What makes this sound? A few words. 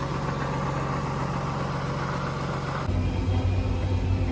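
tractor engine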